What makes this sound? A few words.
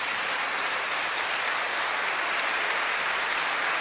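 applause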